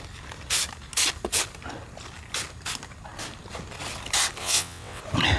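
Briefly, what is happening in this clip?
Hand trigger spray bottle squirting onto cabbage leaves: a string of faint, short hissing spurts, often two in quick succession.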